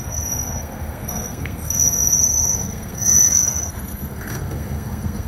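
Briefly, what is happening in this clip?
Police SUV's engine running with a steady low rumble.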